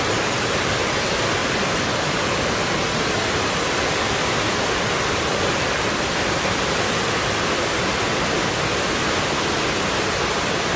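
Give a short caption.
Water of a rocky stream cascading over boulders and a small waterfall.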